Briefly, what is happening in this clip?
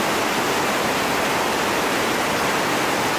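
Whitewater rapids rushing: a steady, loud roar of churning river water pouring over ledges and through holes.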